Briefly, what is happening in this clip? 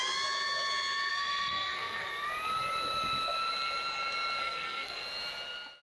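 Cordless drill spinning a mixing paddle through two-part urethane foam in a plastic cup.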